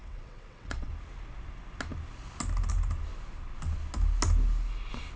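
Computer keyboard being typed on: about ten separate keystrokes, including the Enter key pressed several times, some with a dull thump.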